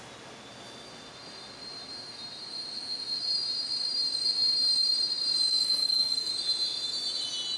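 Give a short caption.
MBTA commuter rail coaches rolling past, their steel wheels squealing against the rails.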